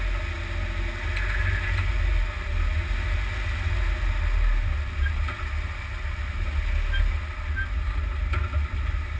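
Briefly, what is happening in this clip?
Road noise of a UAZ Patriot driving over a dusty road, heard from under the front axle: a steady low rumble with a few sharp knocks.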